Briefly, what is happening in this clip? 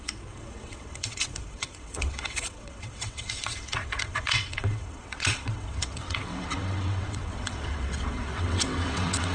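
Irregular clicks, taps and rustles of 35 mm film and its cassette being handled and loaded into a Horizon 202 panoramic camera, plastic parts knocking against the camera body.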